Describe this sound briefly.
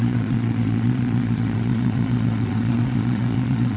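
Steady low mechanical hum.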